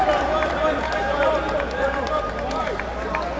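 Athletic shoes squeaking on an indoor court floor as players move: many short, overlapping chirps that rise and fall in pitch, with scattered light taps of footfalls.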